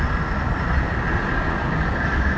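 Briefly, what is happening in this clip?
00 gauge model train running on its track.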